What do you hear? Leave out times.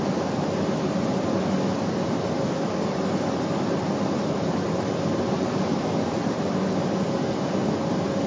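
Cessna 208B Caravan's single PT6A turboprop engine and propeller droning steadily, heard inside the cockpit, with a steady whine running through the noise.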